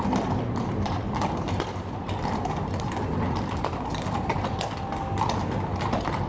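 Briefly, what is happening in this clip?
Hooves of a group of cavalry horses walking on cobblestones: a continuous, uneven clip-clop of many hooves.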